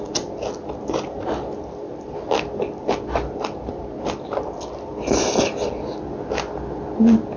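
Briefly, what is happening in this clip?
Close-miked chewing and biting, with soft wet mouth clicks and small crunches, as a mouthful of chewy, crunchy food is eaten by hand.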